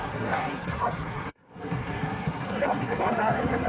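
Several people talking at once over motorcycle engines running at idle; the sound drops out abruptly for a moment about one and a half seconds in, at a cut in the footage.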